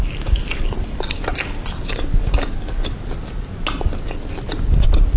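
Close-miked ASMR chewing and biting of a soft white snack: scattered wet clicks and smacks, louder about four and a half seconds in.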